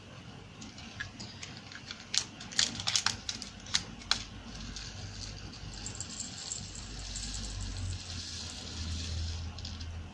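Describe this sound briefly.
Scattered light plastic clicks and taps from small diamond-painting bead pots and their lids being handled, with the resin drills inside rattling faintly.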